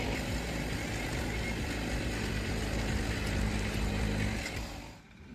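Diesel engine running steadily close to the microphone, with a deep rumble. The sound drops away abruptly a little after four and a half seconds in.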